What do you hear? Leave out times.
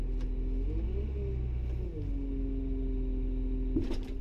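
Caterpillar 966H wheel loader's diesel engine heard from inside the cab, its pitch rising and falling several times as the throttle is worked while driving.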